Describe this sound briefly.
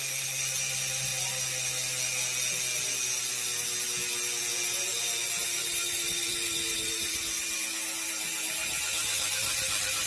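Bicycle rear hub freehub ratcheting as a deep-section rear wheel freewheels on a workstand: a fast, even buzz of pawl clicks that slowly drops in pitch as the wheel spins down.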